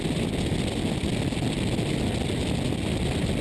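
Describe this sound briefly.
Cessna 172's piston engine and propeller running steadily in cruise, heard as a loud, unbroken drone mixed with wind rushing over a camera mounted outside under the wing.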